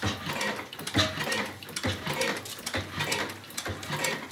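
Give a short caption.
1912 Hornsby hot-bulb oil engine running steadily.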